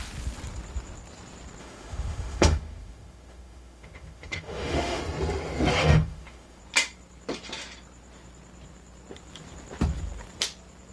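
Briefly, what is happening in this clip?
Hands opening a pressure pot: rustling and scraping as the wing-nut clamps and lid are worked, and the crinkle of a plastic bag liner as a bucket of cured resin is lifted out, with a few sharp knocks of metal and plastic along the way.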